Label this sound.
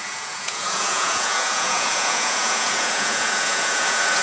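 hair dryer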